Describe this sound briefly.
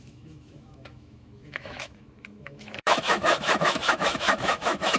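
Hand saw cutting through a bendy plastic strip laid on a wooden block.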